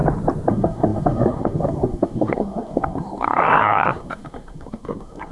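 Vibrational courtship signals of two-marked treehoppers, picked up through a plant stem and played back over speakers: a rapid train of clicks that slowly thins out, broken by a short buzz about three seconds in.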